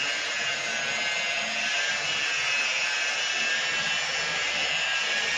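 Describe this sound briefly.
Electric rotary polisher with a foam pad running at about 1600 rpm, buffing polishing compound into the varnish on a wooden kayak deck: a steady whine with the pad rubbing on the surface.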